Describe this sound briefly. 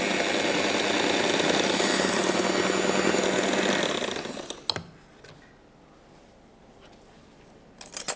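Electric hand mixer running steadily, its beaters whipping ghee, sugar and yogurt in a glass bowl.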